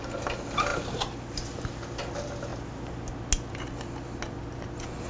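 Screwdriver blade ticking and scraping against the brake pads of a removed motorcycle brake caliper as the pads are levered apart to push the pistons back into the caliper. A few light metal clicks, with one sharper click about three and a half seconds in and a brief high squeak near the end, over a steady low hum.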